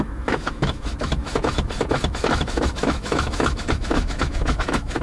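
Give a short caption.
Dense run of irregular clicks and rubbing from things being handled and moved around a car seat, over a low steady hum.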